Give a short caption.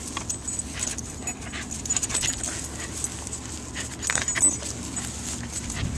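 A Welsh Corgi close to the microphone, panting and whimpering, over scattered clicks and rustles.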